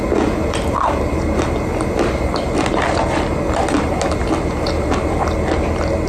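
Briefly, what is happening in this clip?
A person biting and chewing hard, brittle white sticks close to the microphone.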